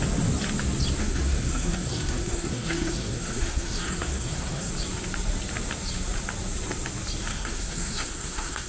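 Footsteps on a stone-paved street at walking pace, short light clicks about every half second to second, over a steady high hiss and a low outdoor rumble.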